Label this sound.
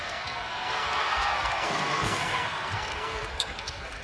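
basketball dribbling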